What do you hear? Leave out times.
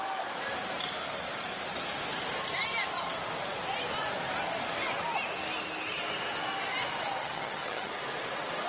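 Arena crowd of hockey spectators talking and calling out as a fight breaks out on the ice, a steady hubbub of many overlapping voices.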